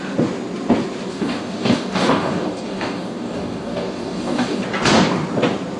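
Off-camera kitchen handling sounds: scattered light knocks and clatters of doors and objects, with one sharp bang a little after four and a half seconds in.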